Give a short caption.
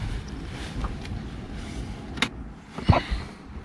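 Lada Largus 16-valve petrol engine started with the key and running at idle.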